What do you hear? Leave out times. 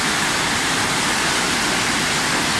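Steady rush of a fast-flowing river running over rocks and rapids.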